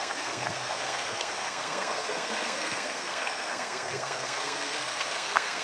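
Steady rushing and splashing of a water jet pouring into a polar bear's pool.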